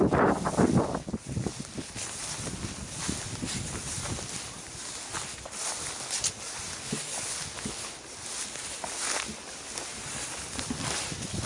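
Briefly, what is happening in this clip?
Footsteps through grass and gravel as someone walks around a parked pickup whose engine is off.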